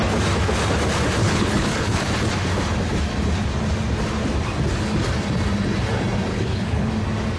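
A train rolling past close by: a steady, loud rumble of railcars with repeated wheel clicks over the rails.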